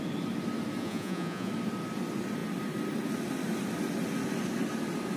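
Steady drone of city traffic, with a faint high-pitched whine running through it.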